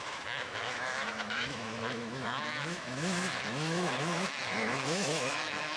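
Motocross bike engine running hard on the track. From about two and a half seconds in, its pitch rises and falls again and again as the throttle is opened and closed.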